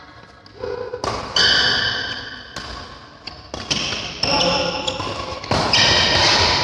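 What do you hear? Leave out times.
Badminton doubles rally.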